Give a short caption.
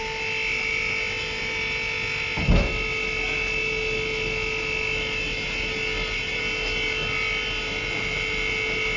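Hydraulic power pack of a two-level car parking lift running steadily, its electric motor and pump giving an even whine as the platform raises a car.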